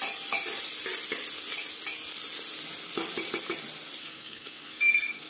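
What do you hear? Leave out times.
Sliced onions sizzling in hot oil in an aluminium pressure cooker while a spoon stirs them, scraping and knocking against the pot now and then. The onions are frying to a light brown.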